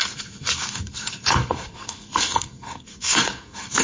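Knife slicing a raw apple into wedges on a cutting board: about seven sharp cuts, unevenly spaced.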